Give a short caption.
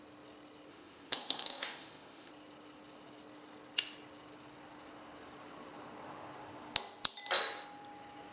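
Small hard pieces handled and dropped into a ceramic bowl.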